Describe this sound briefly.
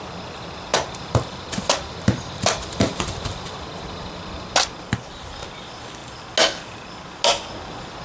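Steel corn knife chopping through a large yellow squash into a wooden stump: more than a dozen sharp chops at irregular intervals.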